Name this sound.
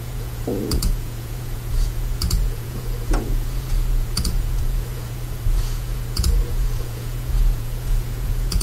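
computer mouse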